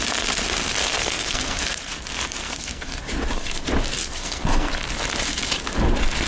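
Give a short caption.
Hands squeezing, crumbling and pressing into a bowl of powdered gym chalk: soft crunching and hissing of falling powder, irregular throughout.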